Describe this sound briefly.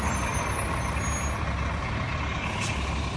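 Diesel engine of an MTA express bus running close by with a steady low rumble, easing slightly as the bus pulls ahead.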